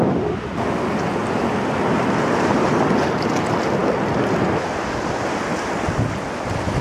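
Ocean surf washing on the shore, with wind buffeting the microphone: a steady rushing noise.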